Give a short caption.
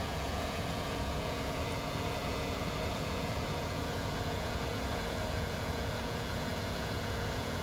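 Steady hum of running machinery with several unchanging tones.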